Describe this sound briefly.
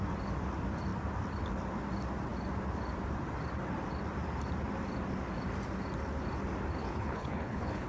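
Open-air ambience.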